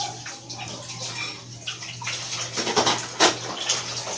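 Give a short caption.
Laptop keyboard keys clicking irregularly as someone types.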